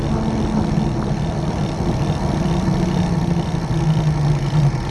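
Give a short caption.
Mountain bike rolling along a paved path, picked up by a camera mounted on the frame: steady deep rumble of tyres, wind and drivetrain.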